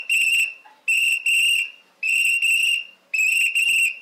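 A whistle blown hard in four pairs of short, shrill blasts, each pair about a second apart.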